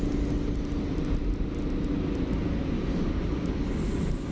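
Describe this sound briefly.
Steady drone of a vehicle cruising on a highway: a low engine hum holding an even pitch with small shifts, over continuous road and wind noise.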